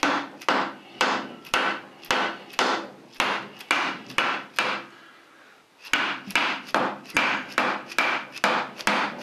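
Orange plastic-faced mallet tapping the cast-iron top of a Bridgeport rotary table, each blow ringing briefly. The blows come about two a second, stop for a moment about five seconds in, then pick up slightly quicker. The tapping is seating the rotating table down onto its ways in the base.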